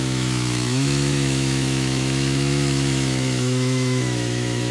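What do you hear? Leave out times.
Gasoline chainsaw running and cutting birch wood.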